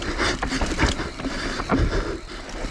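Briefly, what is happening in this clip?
Mountain bike ridden fast down a rough trail, heard from on the bike: a constant low rumble and hiss of tyres and air, with frequent clattering knocks and rattles from the bike over rocks and roots.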